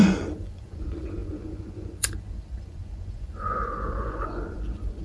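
A person's short sigh, falling in pitch, then low handling noise with a single sharp click about two seconds in and a brief higher tone lasting about a second near four seconds in.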